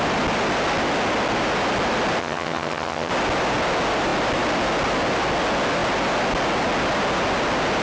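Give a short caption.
A river in flood, rushing loudly and steadily without a break.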